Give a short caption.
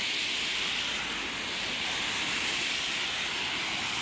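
Rainy city street ambience.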